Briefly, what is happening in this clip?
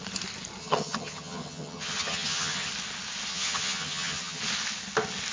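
Food sizzling as it fries in a pan, with a few sharp clinks of a utensil against the pan as it is stirred.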